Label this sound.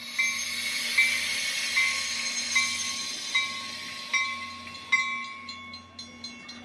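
train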